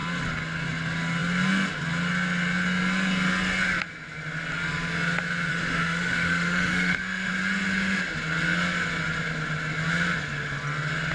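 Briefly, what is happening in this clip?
1980 Arctic Cat Panther 440 fan-cooled snowmobile's two-stroke engine running under way.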